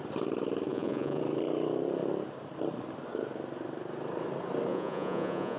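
Motorcycle engine pulling hard for about two seconds with rapid firing pulses, then easing back to a quieter steady run. A few sharp clicks or knocks come before and after it.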